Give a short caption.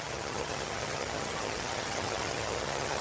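Steady rushing ambient noise in a large hall.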